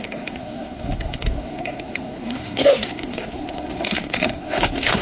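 Plastic wiring-harness connectors and loose wires clicking and rattling as they are handled and plugged into the back of a car stereo head unit, a scatter of sharp clicks that gets busier in the second half.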